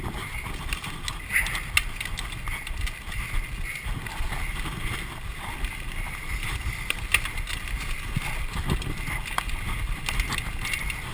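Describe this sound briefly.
Mountain bike riding over a dirt single track: a steady low rumble from the ride, with frequent short rattles and knocks from the bike jolting over the bumpy trail.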